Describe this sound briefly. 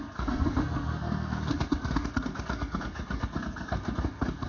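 Cold start of a diesel Dodge Ram pickup.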